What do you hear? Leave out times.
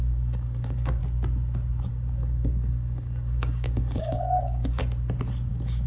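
Light, scattered clicks and scratches of a kitten's claws and paws on a beaded, sequinned floor cushion, over a steady low hum.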